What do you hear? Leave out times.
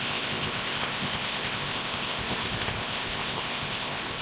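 Small mountain creek running steadily over rocks, with the trickle of a little cascade into a shallow pool.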